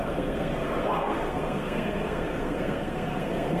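Steady murmur of a large football stadium crowd, heard as a muffled haze on a narrow-band archive broadcast soundtrack, with a faint voice about a second in.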